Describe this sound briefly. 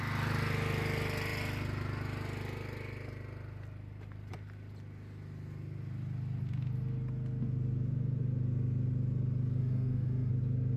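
Portable generator's small air-cooled engine running steadily with a constant hum.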